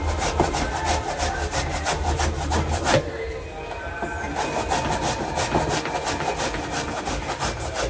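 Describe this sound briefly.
Food being grated by hand on a grater over a pot: continuous, repeated scraping strokes.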